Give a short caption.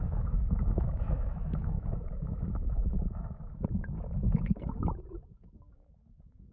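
Muffled underwater noise from a camera held in river water.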